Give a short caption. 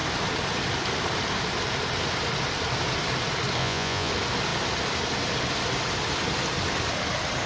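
A steady, even hiss of noise that never changes in level or character, with no animal calls or distinct events standing out.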